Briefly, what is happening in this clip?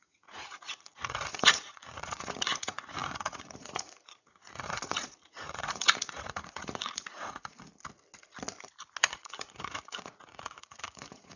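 Utility-knife blade cutting and shaving a hand-held bar of red-painted dry soap: bouts of crunching and crackling as each stroke carves off shavings, with short pauses between strokes.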